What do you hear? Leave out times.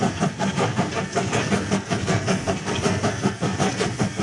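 Track-laying machine running as it sets concrete sleepers, its engine and mechanism making a loud, steady machine noise with a fast, even pulsing clatter.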